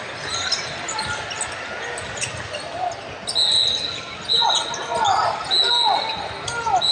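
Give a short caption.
Basketballs bouncing on a hardwood gym floor during play.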